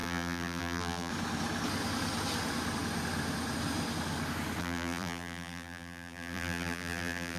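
Engines of off-road prototype trucks running steadily at low revs. About five and a half seconds in there is a sharp click, the sound drops for about a second, then it comes back.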